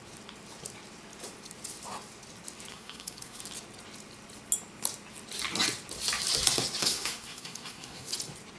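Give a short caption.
Several Yorkshire terriers playing and chasing on a hardwood floor: irregular clicking and pattering of paws on the wood, with dog panting.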